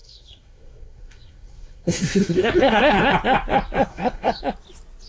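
A man's hearty laughter: after a quiet couple of seconds, a burst of rapid, rhythmic 'ha-ha' pulses lasting about three seconds, then trailing off.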